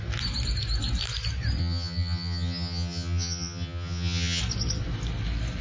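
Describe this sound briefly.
Baby capuchin monkey chewing a banana: faint, scattered wet smacking clicks.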